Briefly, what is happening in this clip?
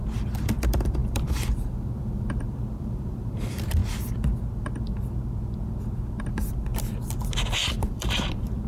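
Computer keyboard typing in short bursts of quick key clicks.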